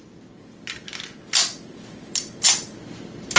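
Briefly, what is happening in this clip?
Weihrauch HW94 9 mm P.A.K. blank pistol fired in rapid strings of shots with SK Schönebeck blanks, muzzle held in a foil-wrapped box. There are five quick volleys of several shots each.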